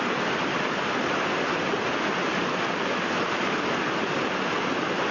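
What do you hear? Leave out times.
Whitewater of a rocky river cascading into a pool: a steady, even rush of water with no let-up.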